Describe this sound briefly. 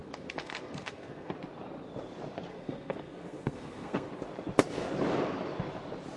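Fireworks going off: irregular sharp bangs of bursting shells over continuous crackling, with faint short falling whistles now and then.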